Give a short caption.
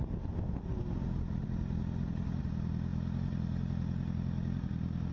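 Motorcycle engine running steadily, with wind on the microphone.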